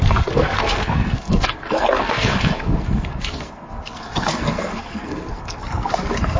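Kayak paddle strokes through calm creek water: the blade dipping and splashing, with water dripping and trickling off it and wind rumbling on the microphone.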